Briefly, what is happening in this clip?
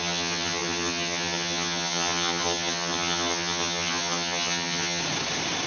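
Loud, steady machinery din of a ship's engine room with the large marine main diesel engine running, a faint steady hum under the noise.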